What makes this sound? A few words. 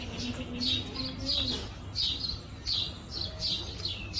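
bird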